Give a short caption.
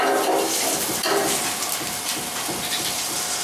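Chicken sizzling faintly on a gas grill. It is broken by a few sharp clicks and clinks as the pieces are lifted off the grate onto a plate.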